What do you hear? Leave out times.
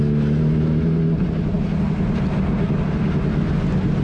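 Motorcycle engine running at riding speed, its note shifting up and down in pitch several times, under a steady rush of wind and road noise.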